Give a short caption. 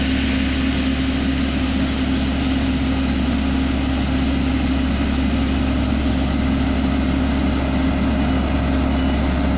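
Bomag BW 164 AD tandem roller's diesel engine running steadily as the roller works fresh asphalt.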